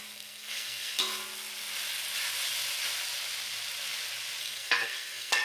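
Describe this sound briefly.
Pork and shredded ginger sizzling in a hot metal wok while a metal spatula stirs and scrapes through it.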